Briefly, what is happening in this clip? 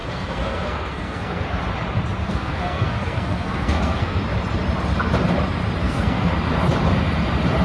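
Taiwan Railway EMU900 electric multiple unit arriving and braking to a stop: it grows louder as it runs in.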